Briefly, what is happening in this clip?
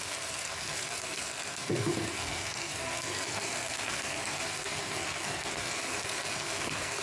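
Masala-coated cauliflower pieces deep-frying in hot oil: a steady sizzle of bubbling oil, frying them until crisp. A few soft knocks sound over it.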